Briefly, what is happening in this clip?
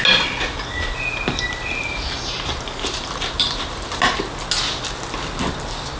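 Metal fork and spoon clinking and scraping on a ceramic plate while eating fisherman's pie, with several sharp clinks spread through and close-miked chewing in between.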